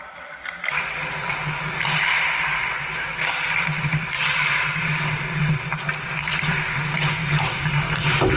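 Ice hockey play on a rink: skate blades scraping the ice, with scattered sharp clacks of sticks and puck over a steady low hum, which grows heavier near the end.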